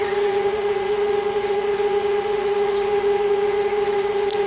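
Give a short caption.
Steady electrical hum.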